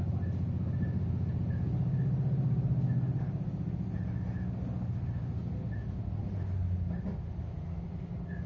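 Adelaide Metro 3000 class diesel railcar running along the line, heard from inside the carriage: a steady low diesel hum with rolling noise. It swells about two and a half seconds in and eases off again, and its note shifts near the end.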